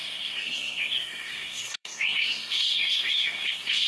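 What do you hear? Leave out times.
A chorus of many small birds chirping and singing at once, with dense, overlapping high-pitched calls and no pause.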